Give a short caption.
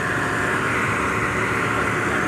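Heavy diesel goods truck's engine running under load, growing steadily louder as it approaches, with a faint wavering whine over the low drone.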